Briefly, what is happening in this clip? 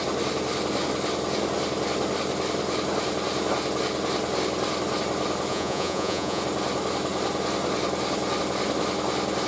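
Steady machine hum, like a motor running, with several held tones over an even hiss.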